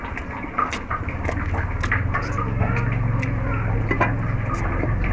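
Hand-eating of rice and dal from a steel plate: soft, irregular small clicks and smacks of fingers working the food on the plate and of the mouth chewing, over a low steady hum.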